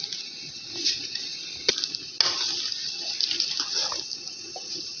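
Boiled black chickpeas bubbling and sizzling in a pot as their cooking water is boiled off, with a spoon stirring them and knocking against the pot a couple of times about two seconds in.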